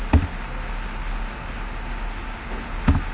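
Steady low hum and hiss of the recording, with two sharp clicks, about half a second in and near the end, from computer keys being pressed as a command is typed.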